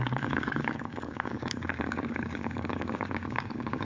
Sound effects > Objects / House appliances
Mate, final sound when drinking Argentine mate...
final sound when drinking Argentine mate Recorded with device: Samsung Galaxy A26 Natural sound, unprocessed.
Mate-tee, Argentina, Mate, Uruguay